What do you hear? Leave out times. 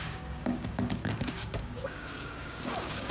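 A cardboard laptop box handled on a hard floor.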